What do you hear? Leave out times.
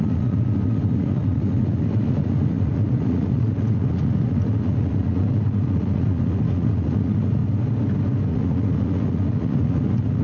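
Cabin drone of an ATR42-600's twin Pratt & Whitney PW127 turboprop engines and propellers during the climb just after takeoff: a loud, steady, low hum.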